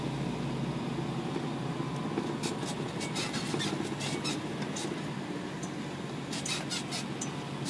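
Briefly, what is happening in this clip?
Isuzu NPR 4WD truck driving down a rough dirt track: a steady engine drone, with frequent sharp clicks and rattles throughout.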